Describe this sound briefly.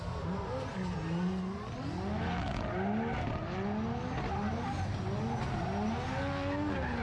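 Drift cars sliding through a corner, their engines revving hard with the pitch rising and falling again and again as the throttle is worked, over skidding, squealing tyres.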